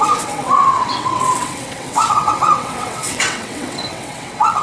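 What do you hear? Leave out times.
Local Indonesian zebra dove (perkutut) singing.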